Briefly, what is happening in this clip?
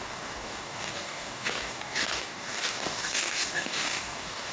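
Forest ambience.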